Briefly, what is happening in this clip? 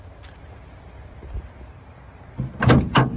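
Pickup truck body latch and panel clunking.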